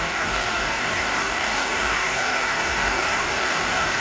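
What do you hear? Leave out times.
Steady hum and hiss of a Mazak CNC lathe with live tooling running a circle-milling program, with no cutting sounds heard.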